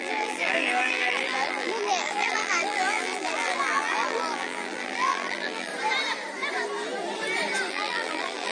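Many children talking over one another in a steady, overlapping chatter, with no single voice standing out.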